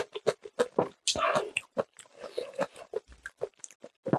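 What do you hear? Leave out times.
Close-miked eating.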